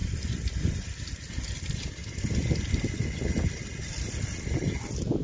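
Tap water pouring and splashing onto a round metal grill grate as it is rinsed clean. The splashing stops suddenly about five seconds in.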